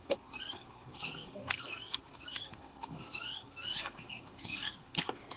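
Small birds chirping in quick, repeated short notes, with scattered sharp clicks.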